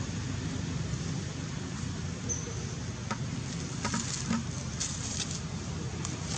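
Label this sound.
leaf rustling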